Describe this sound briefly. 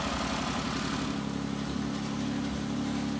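Newly swapped-in 3.2-liter Pentastar V6 of a Ram ProMaster running right after its first start.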